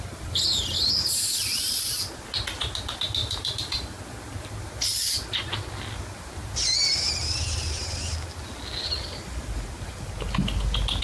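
Kittens scrambling about on cat shelves: runs of rapid claw clicks and patches of scratchy scrabbling, coming and going several times.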